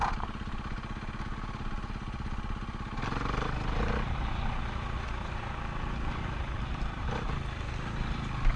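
Dirt bike engine running steadily under the rider, heard from a helmet camera, getting a little louder about three seconds in, with a thump near the end.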